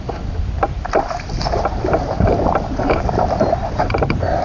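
Wind on the microphone and water against a small fishing boat's hull, with scattered sharp clicks and knocks from the anglers' gear and footing on the deck.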